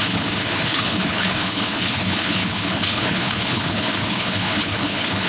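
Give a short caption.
Egg fried rice with bell peppers sizzling in a frying pan, stirred and tossed with two wooden spatulas. Scattered short knocks of the spatulas against the pan.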